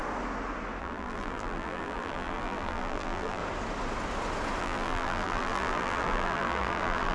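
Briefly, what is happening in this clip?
Steady outdoor street ambience with a low hum of distant road traffic.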